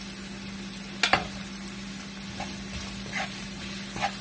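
Diced onion, carrot and bell pepper sizzling in a nonstick wok while a spatula stirs them, with two sharp clicks a little over a second in and softer scrapes of the spatula after.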